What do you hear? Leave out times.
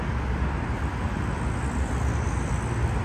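Steady noise of traffic on a busy multi-lane highway, a continuous rumble of passing cars.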